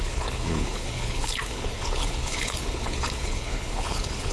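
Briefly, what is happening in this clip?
Two people chewing fried Spam and sausage with their mouths close to the microphone.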